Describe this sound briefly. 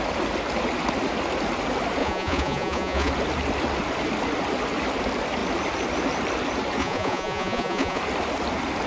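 Shallow stream running over rocks: a steady rush of water.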